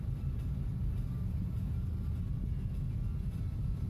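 Steady low rumble of a car's engine and tyres on a snowy road, heard from inside the moving car's cabin.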